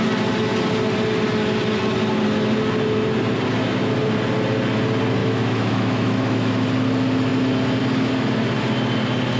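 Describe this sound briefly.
John Deere 6910 self-propelled forage harvester running under load, chopping standing corn and blowing the chopped silage out its spout into a wagon: a loud, steady machine drone with several steady tones.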